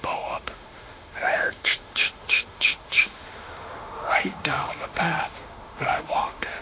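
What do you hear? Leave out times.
A man whispering.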